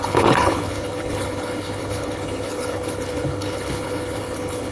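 Cubes of spiced beef cooking in a non-stick frying pan, a steady soft sizzle. A brief louder sound comes about half a second in.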